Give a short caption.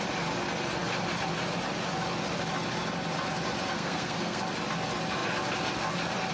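Small petrol engine running steadily, driving a coconut husk grinder as it shreds husk into coir fibre and cocopeat. The sound is even throughout, with a constant hum and a few steady tones.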